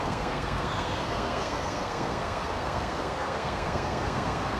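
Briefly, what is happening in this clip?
Steady rush of wind and rain on an outdoor nest-cam microphone.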